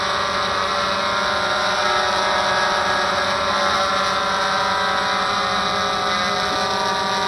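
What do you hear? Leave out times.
Walkera QR X350 PRO quadcopter's four electric motors and propellers whining steadily in flight, several tones shifting slightly in pitch as the pilot steers.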